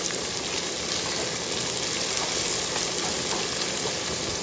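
Browned onions frying in hot oil in a pot, sizzling steadily with small crackles as they are stirred with a silicone spatula.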